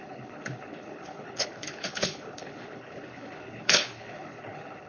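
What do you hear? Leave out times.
Canon New F-1 film SLR being fired and wound over and over.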